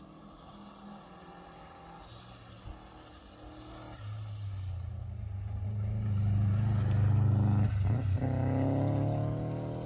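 Rally car engine approaching at speed, growing loud. About seven and a half seconds in it briefly lifts off, then climbs in pitch again as the car accelerates.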